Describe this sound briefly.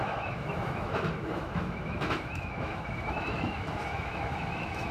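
Running noise of an E231-series electric train from inside the driver's cab: a steady rumble of wheels on rail, with a thin wavering high whine over it and a few sharp clacks.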